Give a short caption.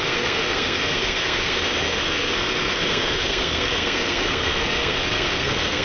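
Go-kart engine running steadily at speed, heard through an overloaded onboard camera microphone: very loud and distorted, with little change in level.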